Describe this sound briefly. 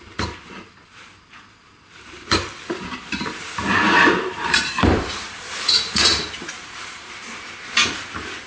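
A metal square and a plywood board handled on a wooden workbench: several sharp knocks and metallic clinks.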